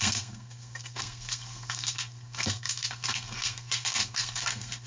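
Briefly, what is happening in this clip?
Plastic bags crinkling and rustling as they are handled and pulled open to unwrap a packaged graded card. The crackles are faint and scattered.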